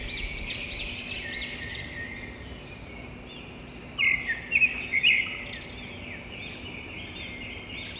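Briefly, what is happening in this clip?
A small songbird singing.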